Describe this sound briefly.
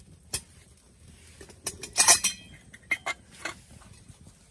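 Metal camp pot and lid clinking and clattering as the pot of hot water is set down on stone beside the fire and its lid is lifted off.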